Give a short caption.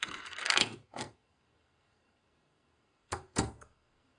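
Small metal magnet balls clicking and rattling against each other as they snap together and are pressed into place.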